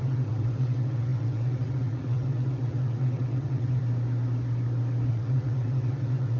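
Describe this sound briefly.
Steady low hum over quiet room noise.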